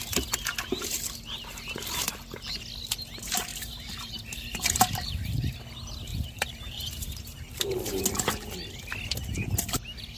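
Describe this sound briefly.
Trapped catfish thrashing in a shallow mud trap, with irregular wet slaps and knocks.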